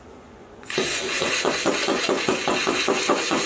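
Red-hot steel gear hob being quenched in a cut-down tin can, giving a rapid crackling sizzle of about eight to ten crackles a second that starts about half a second in. It comes after a single click just at the start.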